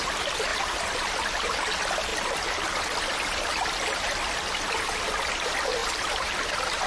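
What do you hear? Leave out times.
A stream of water flowing with a steady, continuous rushing and babbling that does not let up.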